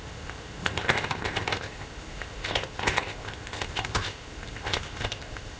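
Typing on a laptop keyboard: quick runs of light key clicks broken by short pauses.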